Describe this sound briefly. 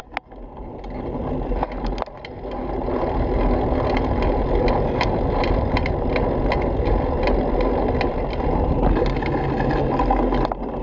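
Mountain bike rolling fast over a dirt trail: steady tyre noise on dirt and gravel, with the bike's parts rattling and clicking over the bumps. The noise drops briefly several times.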